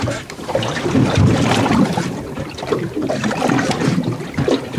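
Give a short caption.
Water slapping and sloshing against the hull of a small boat, uneven.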